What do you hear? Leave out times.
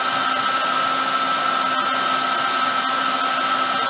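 Vevor portable handheld metal-cutting bandsaw running on its slowest speed, the blade steadily cutting through a 20 mm thick, 100 mm wide block of mild steel. An even, unchanging motor whine with a steady high tone.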